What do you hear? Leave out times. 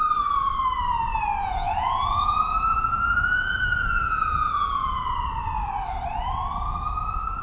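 Emergency vehicle siren in wail mode.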